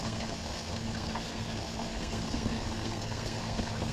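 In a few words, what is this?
background noise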